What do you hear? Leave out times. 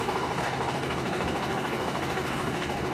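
An engine running steadily, with an even low drone and a fast regular pulse.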